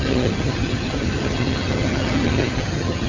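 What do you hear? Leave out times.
Freight cars (covered hoppers and boxcars) rolling past on the rails: a steady rumble and clatter of steel wheels on track.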